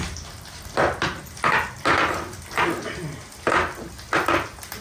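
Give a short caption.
Butter and tomato paste frying in a pan with a low sizzle, under irregular sharp clicks and clinks of kitchenware.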